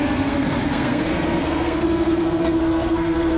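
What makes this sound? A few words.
drone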